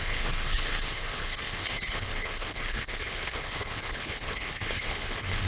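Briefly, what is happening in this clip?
Chicken drumsticks sizzling on a hot ridged grill plate as sauce is brushed onto them, a steady hiss. There are three sharp taps of the utensils against the grill.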